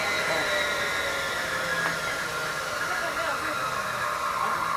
體驗廚房, 埔里鎮桃米里 - Saw Bamboo
Saw Bamboo
Zoom H2n MS+XY
Nantou County, Puli Township, 桃米巷71號, 18 May 2016, 10:01